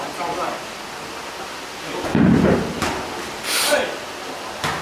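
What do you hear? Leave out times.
Scattered voices in a large practice hall.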